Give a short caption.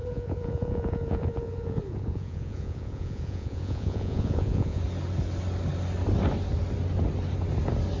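Boat outboard motor running as a small fishing boat gets under way and picks up speed on a lake.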